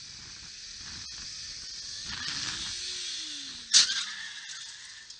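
Street traffic and road noise swelling, with the falling engine note of a passing vehicle and one sharp knock about four seconds in, then fading out.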